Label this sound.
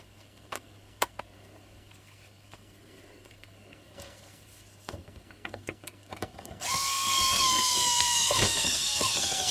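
electric motor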